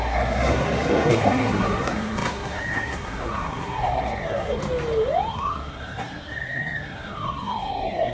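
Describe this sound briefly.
Emergency vehicle siren wailing.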